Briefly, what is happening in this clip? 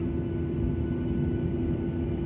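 Aircraft engines droning steadily and loudly, with a constant low hum running through the noise.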